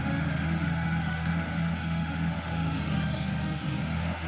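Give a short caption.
Diesel tractor engine running steadily under load as it pulls a rotary tiller through flooded paddy mud.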